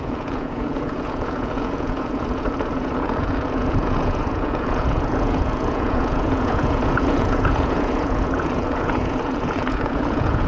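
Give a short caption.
Mountain bike rolling downhill on a concrete trail.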